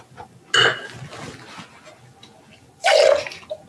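A wine taster slurping a mouthful of wine, drawing air through it: a sharp sucking sound about a second in that trails off, then a second, shorter burst of mouth noise near the end.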